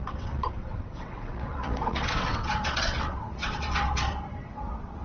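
Rose-ringed parakeet biting and chewing a piece of guava held in its foot: a few sharp beak clicks, then two longer spells of crunching nibbles around the middle.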